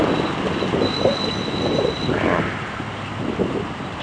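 Steady, loud road-traffic noise with a thin, high-pitched squeal heard twice: briefly near the start, then again for over a second around the middle.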